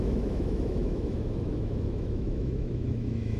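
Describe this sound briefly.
ATV riding: the quad's engine runs under a loud low rushing noise.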